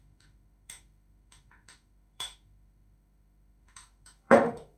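A metal spoon clinking and scraping against small glass bowls in a run of light taps as honey is spooned out. Then a quiet stretch, and a single louder knock about four and a half seconds in.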